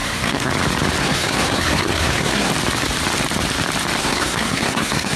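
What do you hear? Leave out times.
Heavy typhoon rain pouring steadily onto a wet paved street, a dense, even hiss of drops.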